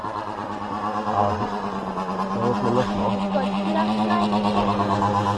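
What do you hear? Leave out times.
The two-stroke 45cc chainsaw engine of a model airplane buzzing steadily in flight.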